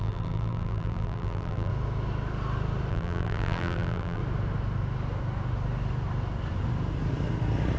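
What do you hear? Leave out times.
Street traffic: cars and motorcycles running, with a steady low engine rumble throughout.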